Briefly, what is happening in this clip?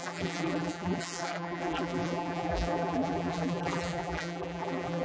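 Kitchen clatter: irregular clinks and knocks of utensils against pots and dishes, over a steady low hum.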